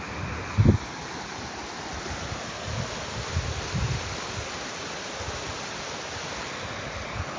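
Fast floodwater rushing over a field with white rapids: a steady rushing of a river in full spate that has broken out over the land. A brief low thump about a second in.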